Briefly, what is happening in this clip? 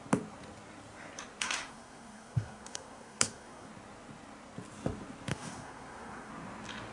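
Irregular, sharp clicks of plastic K'nex rods and connectors being snapped together and handled.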